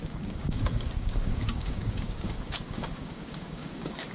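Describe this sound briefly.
Footsteps on a wooden boardwalk: irregular knocks and clicks on the planks.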